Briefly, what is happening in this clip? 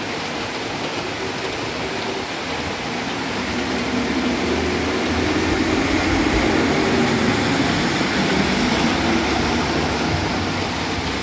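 Steady rain falling.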